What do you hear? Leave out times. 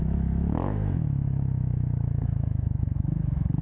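KTM Duke 690's single-cylinder four-stroke engine being ridden over rough ground, its revs rising and falling.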